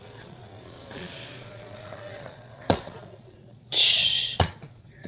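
Plastic toy front-loader garbage truck being worked by hand: a sharp click about two and a half seconds in and another just before five as its forks lower a toy bin, with a loud hiss of about half a second between them. A faint drawn-out hum runs underneath.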